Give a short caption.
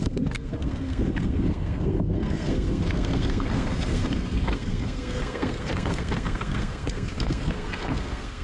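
Wind rushing over the microphone of a riding mountain bike, with the knocks and rattles of the bike on a rough dirt trail.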